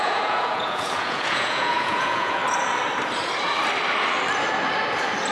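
Basketballs bouncing on a hardwood gym floor amid a steady, echoing din of voices in a large hall.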